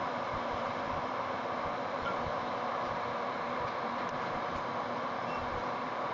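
A pair of NZR EF-class electric locomotives hauling a freight train slowly past: a steady, unbroken running noise with a faint constant hum.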